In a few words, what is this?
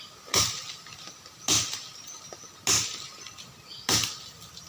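cracks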